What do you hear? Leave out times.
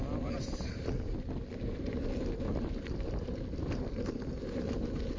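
Steady wind buffeting on a handlebar-mounted camera microphone, mixed with the rumble and rattle of mountain bike tyres rolling downhill over a loose gravel dirt track.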